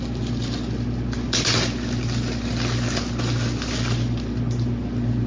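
A single sharp clatter on the kitchen counter a little under one and a half seconds in, then a few faint handling clicks, over a steady low hum.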